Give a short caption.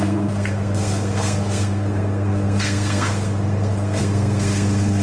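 Steady low hum of kitchen equipment, with scattered soft taps and pats as minced meat is cut with a knife and shaped by hand on a wet marble counter.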